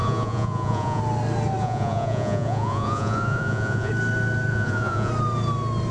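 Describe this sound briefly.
Fire engine siren wailing, heard from inside the cab over the steady drone of the truck's engine.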